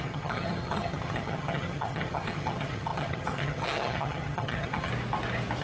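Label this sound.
spoon in mug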